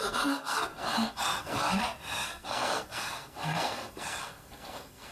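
A man jolts awake from a nightmare with a sharp gasp, then pants hard and fast, about three breaths a second, the breathing easing off near the end.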